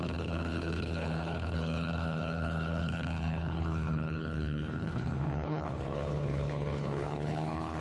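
Pit bike engine running close by. Its pitch holds steady at first, then wavers and rises somewhat in the second half.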